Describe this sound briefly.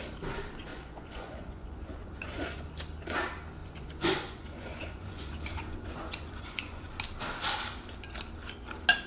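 Eating at a table.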